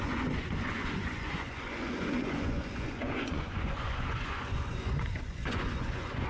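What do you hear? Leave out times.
Mountain bike riding down a rocky dirt trail: tyres running over dirt and stones, with the bike rattling and knocking over bumps.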